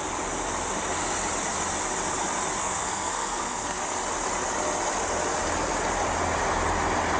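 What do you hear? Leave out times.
Class 166 diesel multiple unit running along the platform close by: its diesel engines and wheels on the rails make a loud continuous noise. A thin high squeal comes in during the later part.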